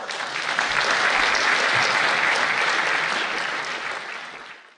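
Audience applauding, a dense clapping that builds within the first second, holds steady, then tapers and is cut off about five seconds in.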